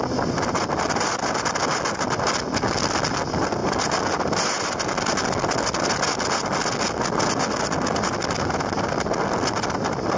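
Jet boat running at speed: a steady rush of engine and water, with wind buffeting the microphone.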